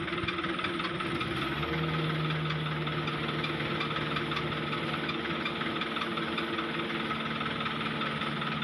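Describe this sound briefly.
Diesel engines running steadily as a CAT mini excavator loads sand into a concrete mixer truck.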